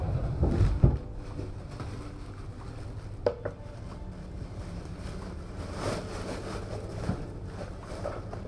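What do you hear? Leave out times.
Several sharp knocks and clinks of hard objects being handled.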